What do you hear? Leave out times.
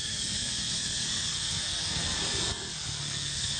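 Steady outdoor ambience: a continuous high-pitched insect drone over a low rumble.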